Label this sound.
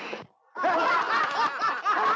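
laughter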